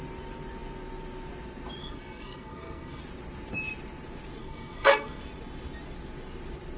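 Steady rumble of the bus engine and road noise heard inside the cabin. About four and a half seconds in, a vehicle horn gives one short toot, the loudest sound here.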